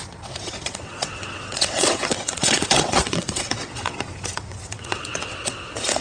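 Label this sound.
card pack wrapper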